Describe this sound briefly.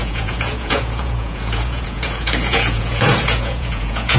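The folded Nature Compact camp stove being handled: scattered clicks and taps of its metal panels, with a stretch of rustling and three louder sharp knocks spread through.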